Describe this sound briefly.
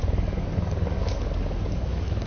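Black Hawk helicopter running: a steady low rumble of rotor and turbine with a fast, even pulsing.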